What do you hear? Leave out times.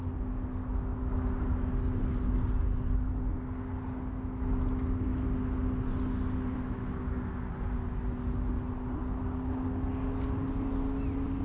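A car driving at a steady pace, its engine and road noise giving a steady drone over a low rumble.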